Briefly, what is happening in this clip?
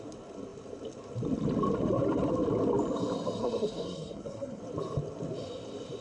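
Scuba diver breathing slowly through a regulator underwater.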